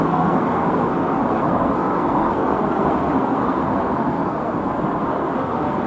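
Steady jet roar from a Dassault Falcon 20 business jet flying past overhead, an even rushing noise without distinct tones that eases slightly about two-thirds of the way through.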